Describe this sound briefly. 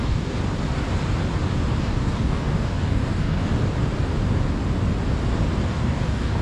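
Ocean surf breaking under steady rain in a storm.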